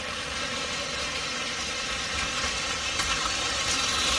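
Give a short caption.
Battery-powered Plarail toy trains running on plastic track, their small motors giving a steady high whir.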